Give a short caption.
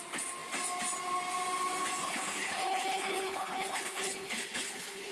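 Electric multiple unit (EMU) local train passing close by at speed, its wheels clattering in quick, uneven clicks over the rail joints.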